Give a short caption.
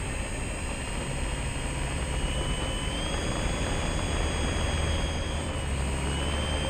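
Electric motor and propeller of an Ikarus Shock Flyer indoor model plane, heard from a camera on board.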